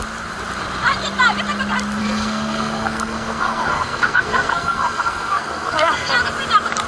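Steady drone of a motorised outrigger boat's engine running under way through rough sea, with a clutter of short high-pitched squeaks and cries over it.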